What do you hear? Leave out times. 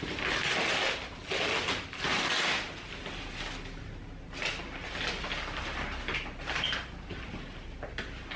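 Brown kraft paper crinkling and rustling in irregular bursts as it is pulled off a potted plant, louder in the first two-thirds and softer after.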